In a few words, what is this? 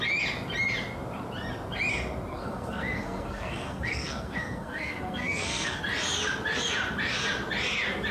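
animal chirping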